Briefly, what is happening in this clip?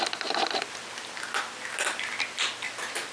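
A cat crunching dry pet treats picked off a carpet: scattered sharp crunches and clicks, with a quick run of them early on.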